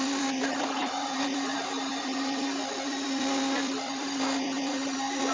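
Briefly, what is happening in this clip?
Five-axis CNC machining centre milling a metal workpiece: the spindle and cutter give a steady whine over a continuous hiss of cutting.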